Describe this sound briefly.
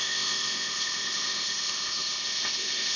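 Homemade model dynamo, with a wire-wound rotor and brass shim-stock brushes on the commutator, running as a small electric motor off clip leads: a steady, high-pitched whir.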